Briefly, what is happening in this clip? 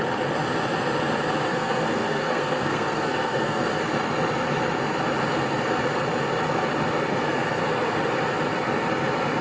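Gas torch flame hissing steadily while it heats a copper battery-cable lug loaded with a solder slug, melting the solder so the 2/0 cable can be pushed in and soldered.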